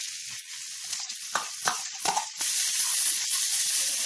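Food sizzling in a frying pan over medium flame, with a few short knocks of a utensil in the pan in the middle. The sizzle turns louder about two and a half seconds in.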